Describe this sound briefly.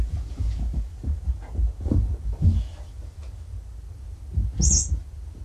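Soft rustling and dull thumps as a fabric cat bed and a kitten are handled on a rug.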